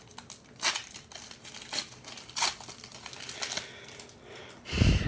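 Foil wrapper of a 2015 Panini Gridiron Kings football card pack crinkling as it is torn open, with the cards rustling as they slide out and are handled, in scattered crackly rustles. A louder muffled thump comes near the end.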